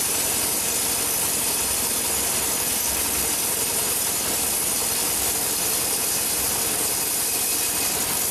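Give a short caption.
Engine-driven portable sawmill running steadily while cutting a coconut log, a continuous sawing whine.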